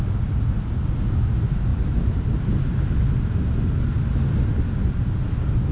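Steady, loud wind buffeting a GoPro MAX camera's microphone, a low rumbling rush with no let-up.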